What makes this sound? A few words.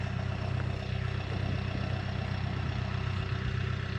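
tractor engine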